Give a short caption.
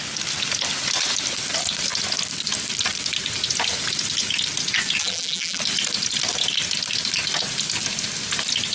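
Battered cá linh, a small river carp, frying in oil: a steady sizzle with a dense, irregular crackle of small pops.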